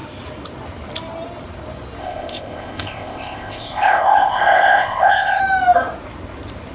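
A rooster crowing once, starting about four seconds in and lasting about two seconds, ending on a long held note that cuts off.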